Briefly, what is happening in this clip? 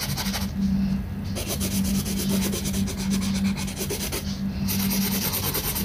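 Coloured pencil shading on paper: quick back-and-forth scratching strokes, broken by a few short pauses, over a steady low hum.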